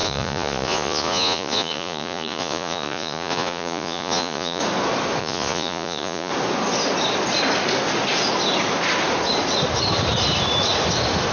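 Outdoor ambience: scattered short, high chirps of small birds over a faint steady background hiss, with a stretch of low rustling about nine and a half seconds in.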